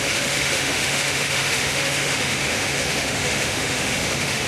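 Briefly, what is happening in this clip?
Hard rain beating steadily on a vehicle's roof and windshield, heard from inside the cabin over the constant low hum of the running engine.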